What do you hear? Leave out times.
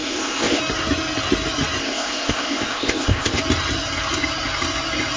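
A few sharp clicks of a spoon scraping and tapping out a yogurt cup.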